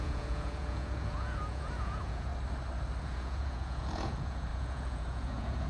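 Steady low outdoor rumble with an even hiss. A short chirping call comes about one and a half seconds in, and a brief sharp click a little past the middle.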